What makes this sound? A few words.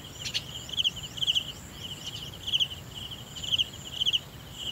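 cricket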